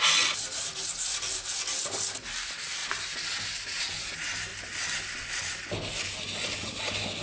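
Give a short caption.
Hand sanding or abrasive rubbing, done in back-and-forth strokes.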